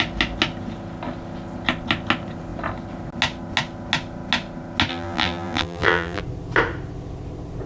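Chef's knife chopping bell pepper and then cucumber on a wooden cutting board: a string of sharp, uneven chops that stops about a second before the end.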